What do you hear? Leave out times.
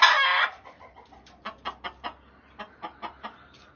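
Gamefowl chickens clucking in repeated quick runs of short clucks.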